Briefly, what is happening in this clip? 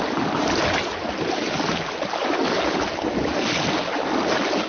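Legs wading through shallow creek water over a pebbly bed.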